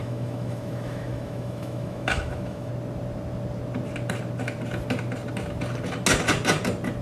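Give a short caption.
Quick bursts of small metal clicks and rattles from the spring-loaded thumb screws of a Koolance CPU-370 water block being set in and turned by hand, with a faint steady hum underneath.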